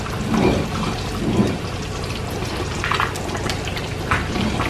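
Thick, cooked fumbwa (wild spinach) stew bubbling in a stainless-steel pot while a metal spoon stirs it, with a few sharp clicks of the spoon against the pot.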